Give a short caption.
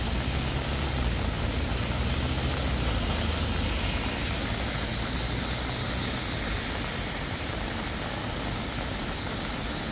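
Steady rushing noise of a flooding, bank-full river in heavy rain.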